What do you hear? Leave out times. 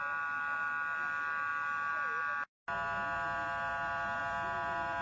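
A loud, steady whine at one unchanging pitch, with several overtones.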